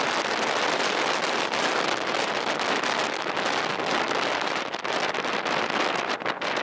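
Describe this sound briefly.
Rushing, crackling wind noise on the microphone of a moving follow vehicle, mixed with road noise.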